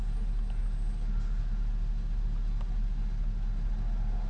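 Steady low rumble of road and drive noise inside a moving car, a 1978 Porsche Carrera converted to electric drive, with no engine running.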